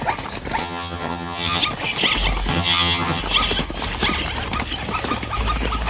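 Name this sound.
animal call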